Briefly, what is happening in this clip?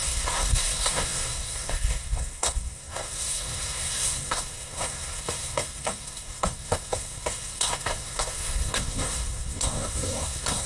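Chili anchovy sambal sizzling in oil in a wok, with a metal spatula scraping and clinking against the wok as it is stirred.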